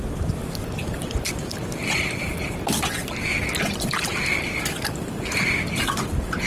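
Water sloshing and dripping around a small wooden boat as a handline with caught sardines is worked over the side, with a few sharp clicks, the loudest about two and a half seconds in. A short high chirp repeats about once a second from about one and a half seconds in.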